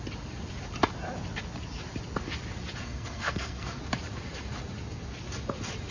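Tennis ball on a green clay court: about five sharp, separate knocks of the ball bouncing and being struck by the rackets during a rally, the loudest about half a second in, over a steady outdoor hum.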